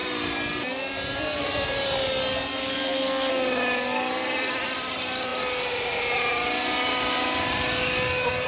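Radio-controlled model helicopter flying: a steady whine from its motor and rotor, with the pitch drifting slowly up and down as it manoeuvres.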